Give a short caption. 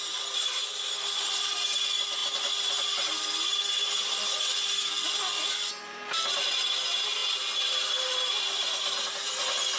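Electric power tool running steadily on wood, a constant motor whine under the rasping noise of cutting.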